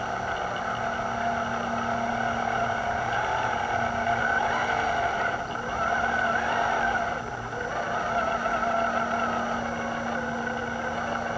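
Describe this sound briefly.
The electric motor and gear drivetrain of an Axial Wraith RC crawler truck whining as it drives, the whine's pitch wavering up and down as the speed changes.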